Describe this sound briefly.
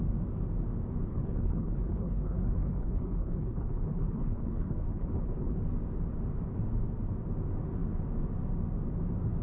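Steady low rumble of a car being driven: road and engine noise, with no sudden events.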